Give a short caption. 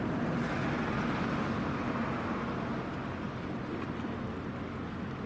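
Helicopter destroyer JS Kaga's gas-turbine machinery running as the ship passes, a steady low hum.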